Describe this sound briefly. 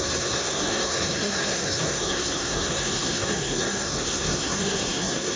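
Electric arc welding: a steady sizzling hiss with a few brief crackles and a faint steady hum, starting abruptly as the arc strikes.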